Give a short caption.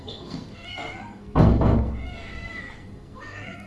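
A young kitten mewing over and over in short, high, arching calls while it eats chicken.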